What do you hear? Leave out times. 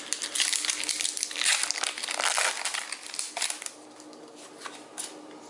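Foil Pokémon booster pack wrapper crinkling as it is torn open by hand.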